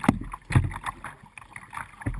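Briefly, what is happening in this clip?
River current rushing and splashing against the bow of a plastic Dagger Mamba 8.1 whitewater kayak, picked up by a camera mounted on its deck.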